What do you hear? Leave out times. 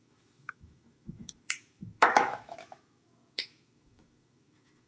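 A few sharp clicks and a short clatter as felt-tip marker caps are pulled off and snapped on and a marker is set down on a tabletop, with near silence around them.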